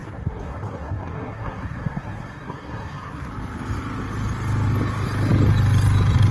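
Yamaha ATV engine running steadily while it pulls a drag harrow across tilled soil. It grows louder as the machine comes close, about five seconds in.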